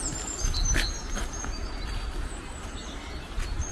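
Small birds chirping, with short high calls and quick glides, over a steady low rumble that swells briefly in the first second and a half.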